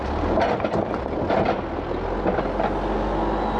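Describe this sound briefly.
Hidromek HMK 102B backhoe loader's diesel engine running steadily.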